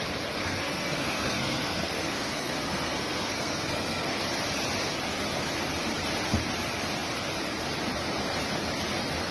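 Swollen flood river rushing past, a steady loud noise of churning muddy water. A brief low thump about six seconds in.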